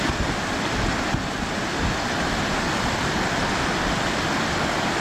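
Steady, loud rushing roar of a flash-flood torrent of muddy water, with a heavy low rumble.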